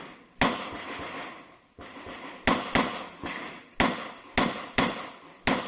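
Eight pistol shots from a Glock handgun during a timed course of fire. Each is a sharp crack with a short ringing tail: one shot, a pause of about two seconds, then seven more in quick succession, including two fast pairs near the middle and the end.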